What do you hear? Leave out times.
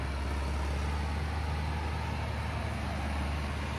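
Ursus C-385 tractor's diesel engine running steadily, driving an Orkan 2 flail mower through grass.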